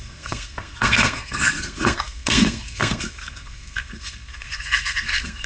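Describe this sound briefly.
Cardstock being handled and pressed together, with small plastic clothespin clips set on the glued corners of a paper box lid.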